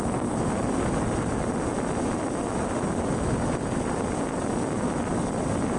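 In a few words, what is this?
drone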